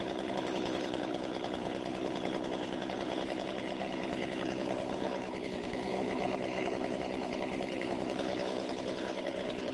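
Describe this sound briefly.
Stihl MS 362 two-stroke chainsaw cutting a fallen tree.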